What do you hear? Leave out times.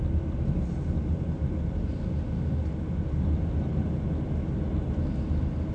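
Steady low rumble of a car's engine and tyres heard from inside the cabin while driving.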